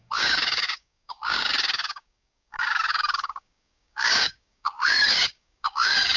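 Vulture calling: a series of about six hoarse calls, each under a second long and coming roughly once a second, the later ones shorter, with short clicks between them.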